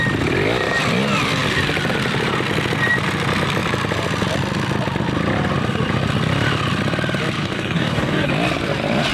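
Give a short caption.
Trials motorcycle engine being ridden through an obstacle section over rocks and dirt banks, revving up and dropping back again and again in short blips.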